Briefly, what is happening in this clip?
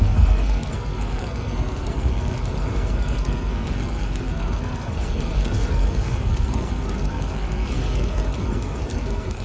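A car driving along a wet road: a steady low rumble of tyres and engine with a faint wavering hum.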